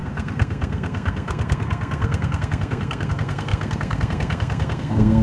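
Miniature DIY hand tractor running through a flooded paddy, its motor chugging with a rapid, even beat. About five seconds in, a louder steady droning tone comes in on top.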